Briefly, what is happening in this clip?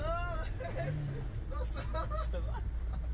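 Citroën C15 van's engine and road noise, a steady low drone heard from inside the cabin while driving.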